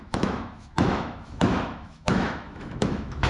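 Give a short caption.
Irregular thumps and knocks of shop work on a dirt late model race car: an orange dead-blow mallet striking a panel, with short bursts from a cordless drill.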